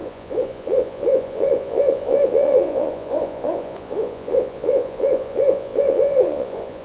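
Owl hooting faintly: a long run of short, repeated hoots, about three or four a second, with a brief lull around the middle.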